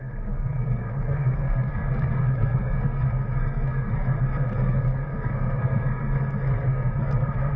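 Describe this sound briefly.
Motor vehicle engine running at a steady, unchanging speed: an even hum that holds throughout.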